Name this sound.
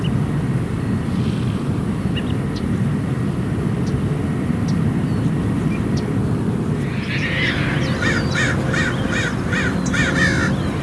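bird flock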